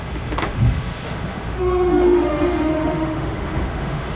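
A sharp click, then a steady horn-like tone held for about two seconds, over a low, constant rumble of road traffic.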